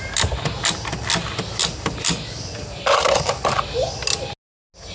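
Ratchet wrench clicking at about two clicks a second as it loosens the oil drain bolt under a Kawasaki Ninja 250 FI's engine, with a louder cluster of metal clinks about three seconds in.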